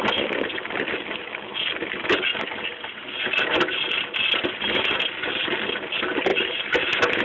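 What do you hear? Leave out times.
Saltafoss bicycle fitted with hydraulic motocross rear shock absorbers, being ridden over rough ground and heard from a camera fixed to the frame: a continuous rattling, rumbling noise with many small knocks as the wheel and suspension take the bumps.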